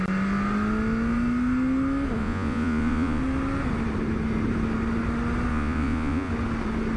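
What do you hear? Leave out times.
BMW S1000RR's inline-four engine under acceleration.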